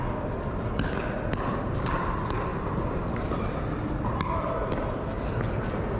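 Pickleball paddles striking a hard plastic pickleball in a fast rally: a series of sharp pops at irregular intervals, the loudest near the end, over the steady chatter and hits of many courts in a large hall.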